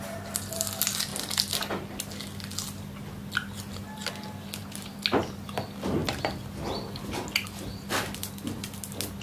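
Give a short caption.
Close-up crunching and chewing of chilli-cooked rhino beetles, with irregular sharp cracks as the hard beetle shells break.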